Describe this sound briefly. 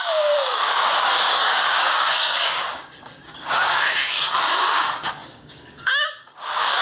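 Plastic laundry basket sliding across a tile floor.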